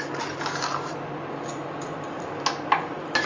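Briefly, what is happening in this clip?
Spatula stirring thick gravy in a stainless steel pan, with several sharp taps and scrapes against the pan over a faint steady hiss.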